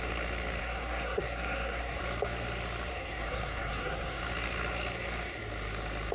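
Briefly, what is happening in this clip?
UTB tractor's diesel engine running steadily at a distance while ploughing, a faint low hum.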